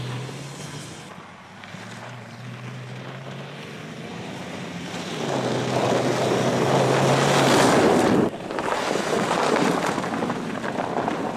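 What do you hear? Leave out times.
Mercedes-Benz GLS SUV driving by on a snow-covered road: several swells of tyre and engine noise as it passes.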